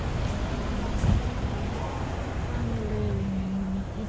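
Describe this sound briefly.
Wind buffeting the microphone, a loud, steady low rumble.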